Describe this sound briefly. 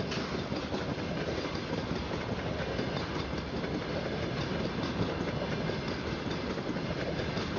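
Freight train's covered hopper wagons rolling past at close range: a steady, continuous clatter of steel wheels on the rails.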